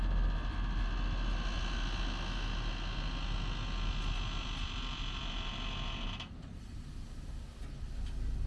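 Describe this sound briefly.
Truck engine of a side-tipper road train running steadily.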